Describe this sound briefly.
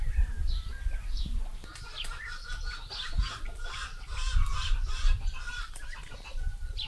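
Chickens clucking, mixed with many short, quick chirps from small birds, over a low rumble.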